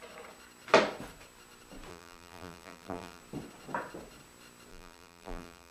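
A wooden jig piece set down with one sharp knock on the metal saw table, followed by several softer knocks and clatters of workshop handling.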